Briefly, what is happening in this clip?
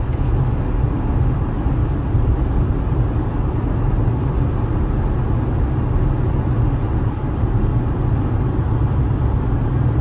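Car driving at a steady pace: a constant low rumble of road and engine noise with no change throughout.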